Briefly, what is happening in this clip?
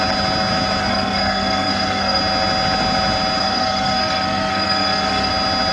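Steady drone of a helicopter in flight, heard from on board: an even hiss with several fixed whining tones, unchanging throughout.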